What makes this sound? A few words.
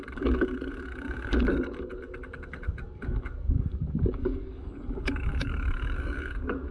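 vehicle engine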